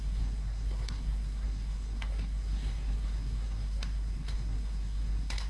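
Small game pieces clicking as they are moved and set down on a wooden paddle game board: a few sharp separate clicks, some in quick pairs. A steady low hum runs underneath.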